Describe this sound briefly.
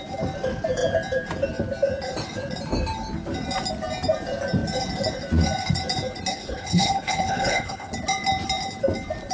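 Many bells on a herd of goats clanking and ringing together without a break.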